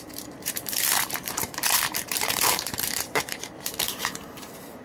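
Foil Yu-Gi-Oh! booster pack wrapper crinkling and tearing as it is ripped open by hand: a rapid run of sharp crackles that stops about four seconds in.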